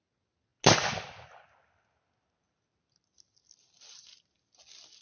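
A single shot from a 36-gauge double-barrelled muzzleloading shotgun (bate-bucha), fired from its right barrel with 2T shot, about a second in, dying away over most of a second. A few faint crunching rustles follow near the end.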